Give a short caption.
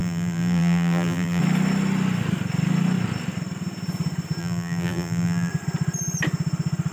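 A small engine running steadily.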